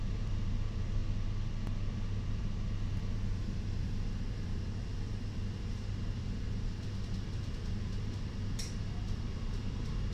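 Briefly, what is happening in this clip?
Queensland Rail SMU220 electric multiple unit heard from inside the car.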